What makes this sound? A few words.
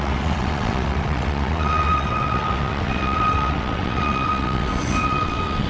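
backup alarm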